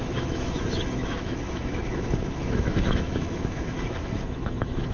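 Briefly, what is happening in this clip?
Wind rumble on the microphone and tyre noise from an electric bicycle riding steadily at about 25 km/h, with a faint steady whine above the rumble.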